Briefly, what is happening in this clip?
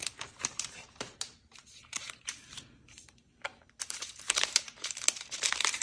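Plastic food packaging crinkling and rustling as the pouches and sauce and seasoning sachets of a fried-tofu sushi kit are handled and torn open.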